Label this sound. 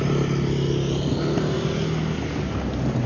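vehicle engine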